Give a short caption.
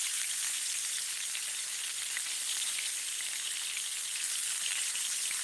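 Floured fish steaks frying in hot oil in a large pan: a steady sizzle.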